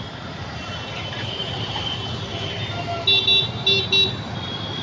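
Road traffic running at a busy junction, with a vehicle horn giving three short toots about three to four seconds in. A faint steady high-pitched tone runs underneath.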